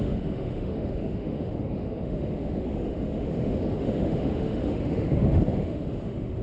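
Wind rushing over the microphone of a paraglider's harness-mounted camera in flight: a steady, loud rumble that swells in a gust about five and a half seconds in.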